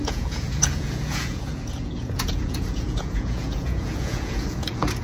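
Scattered light clicks and taps, a few seconds apart, over a steady low hum.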